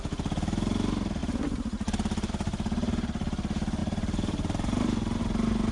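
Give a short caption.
Bajaj Pulsar NS200's single-cylinder engine running as the motorcycle is ridden on a rough off-road track.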